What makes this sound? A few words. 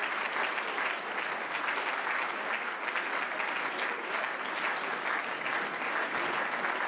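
applause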